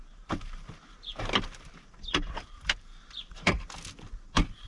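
A short pickaxe striking into the packed earth and rock of a cave wall, one sharp blow about every second, some blows louder than others.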